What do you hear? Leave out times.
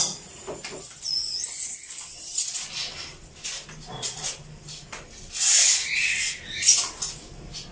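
Clicks and small knocks of a fitting being worked at a wall water-supply outlet.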